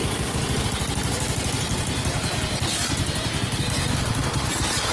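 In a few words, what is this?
engine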